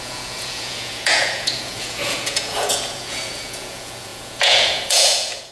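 Metal parts of a concrete saw's blade guard being handled and fitted by hand: three sharp, ringing metallic clicks, about a second in and twice near the end, with softer clatter between.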